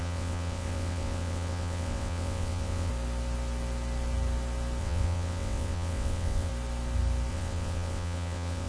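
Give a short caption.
Steady electrical mains hum with several fixed higher tones over a hiss, the background noise of the recording's microphone chain.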